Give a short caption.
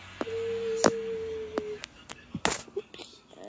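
A child humming three long, steady notes.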